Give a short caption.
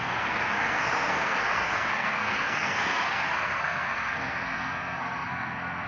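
Highway traffic passing close by.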